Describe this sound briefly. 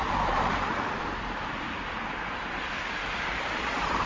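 Urban street traffic.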